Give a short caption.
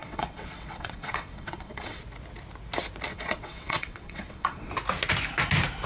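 Scissors snipping along the edge of a cardstock sheet.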